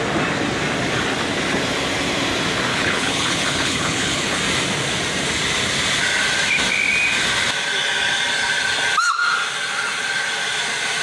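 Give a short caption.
Vintage railway carriages rolling slowly past.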